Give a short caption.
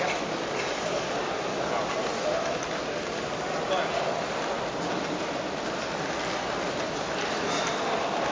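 Steady chatter of many people talking at once in a large hall, with no single voice standing out.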